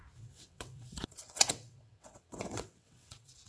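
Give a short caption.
Small neodymium magnetic balls clicking and snapping together in irregular bursts, with longer scraping stretches as slabs of balls slide against a plastic card and against each other.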